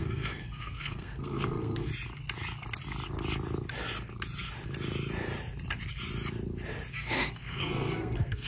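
Domestic cat purring steadily, the purr swelling and easing with its breaths, while a silicone grooming brush rubs softly through its fur. A brief louder sound comes about seven and a half seconds in.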